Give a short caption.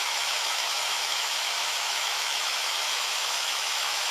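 Yato YT-82902 12 V cordless electric ratchet running free with nothing on its drive, its motor and gearhead whirring with a steady high whine.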